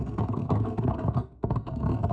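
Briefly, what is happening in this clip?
Bamboo pestle grinding in a bamboo mortar: a dense, rough scraping in long stretches with short breaks, preceded by a sharp tap and scattered knocks as the pestle and mortar are handled.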